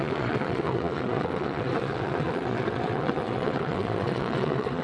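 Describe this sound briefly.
Racing jet ski engines running at high revs, a steady continuous drone with several engine tones overlapping.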